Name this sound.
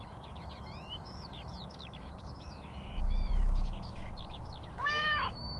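cat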